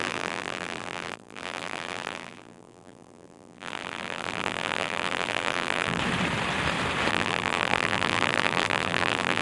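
Rain falling with a steady hiss. It drops away briefly twice in the first half, and a low rumble joins it a little over five and a half seconds in.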